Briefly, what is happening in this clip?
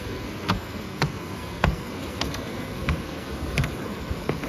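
Footsteps on wooden stairs.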